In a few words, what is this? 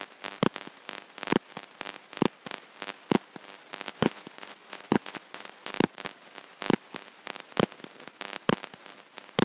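audio glitch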